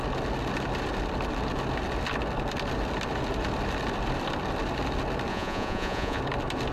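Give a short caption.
Steady road noise inside a car driving on a wet road in light rain, with a low engine hum and a few scattered sharp ticks.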